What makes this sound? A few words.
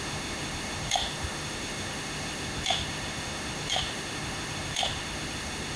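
sheet counter kicker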